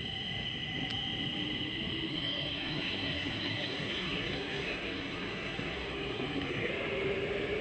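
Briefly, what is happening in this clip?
Stockholm metro train pulling out of an underground station and accelerating away.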